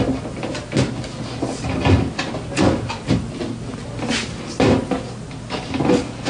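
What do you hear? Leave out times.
Wooden cabinet panels knocking as the back panel of a corner cabinet is pushed into its pre-cut slots.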